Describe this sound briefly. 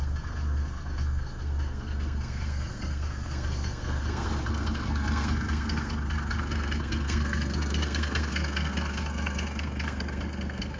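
1992 Mercedes-Benz 300D turbo diesel engine idling steadily with an even, regular clatter.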